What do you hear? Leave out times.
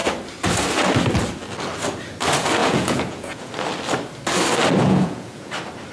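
Thumps and scuffs of a person moving and landing on gym mats in several short bursts.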